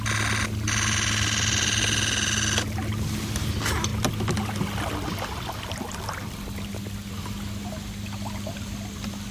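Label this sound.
kingfisher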